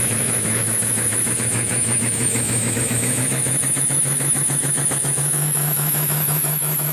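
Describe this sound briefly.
International Harvester farm tractor's turbocharged diesel engine at full throttle, pulling a weight-transfer sled, with black smoke from the stack. A high turbo whistle wavers.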